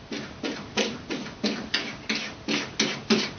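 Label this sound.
cat paw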